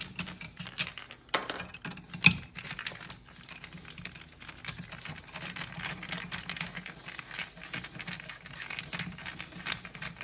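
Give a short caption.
Torx screwdriver backing out the retainer bolts from a copper receiver welding mandrel: a steady stream of small clicks and scrapes from the driver and threads, with a few sharper knocks.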